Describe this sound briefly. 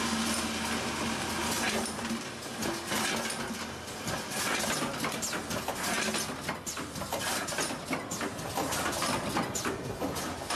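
Automatic paint-can spot welding and wire handle fitting line running: a dense, fast, irregular metallic clatter of tin cans and machine parts clicking and clanking, steady throughout.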